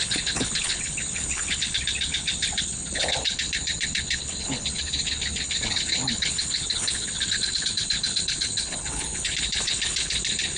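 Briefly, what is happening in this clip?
Night insects.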